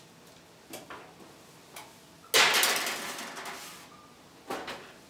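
Oven door opened and a metal baking sheet slid onto the oven rack: a sudden loud scraping rattle about two and a half seconds in that fades over a second or so. Then a sharper knock near the end as the oven door shuts.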